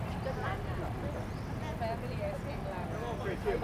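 Indistinct voices of people talking over a steady low rumble of road traffic.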